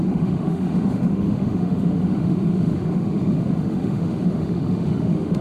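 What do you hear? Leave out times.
Steady engine and airframe noise inside the cabin of an Airbus A340-600 during its takeoff roll, its four Rolls-Royce Trent 500 engines at takeoff thrust.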